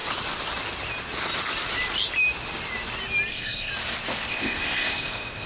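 A plastic sack rustling a few times about one and a half seconds in as hands open it, over faint forest background with small birds chirping now and then.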